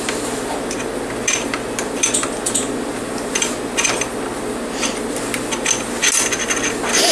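Small metal screws being fitted and turned by hand into an aluminium motor-mount plate: scattered light clicks and ticks over a faint steady hum. There is a brief low murmur near the end.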